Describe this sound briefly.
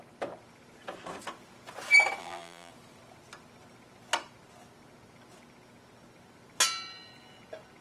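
Clicks and light knocks from a miter saw being adjusted to a new cutting angle, its motor not running.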